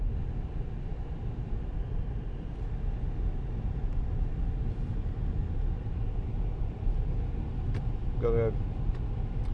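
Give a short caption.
Cabin noise of a BMW 520d saloon on the move: a steady low rumble of tyres on the road and the diesel engine.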